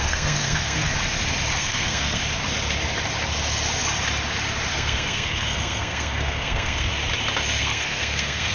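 Wind buffeting a phone microphone while riding a bicycle over a packed-earth road bed, with a steady rush of noise and a few light clicks and crunches from the tyres and bike.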